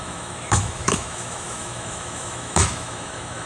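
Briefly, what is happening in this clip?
A basketball bouncing on concrete.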